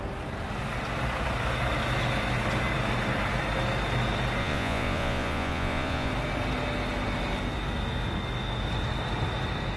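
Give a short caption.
Diesel engines of farm tractors running steadily as tractors drive slowly past one after another, including a New Holland 7840 and a John Deere.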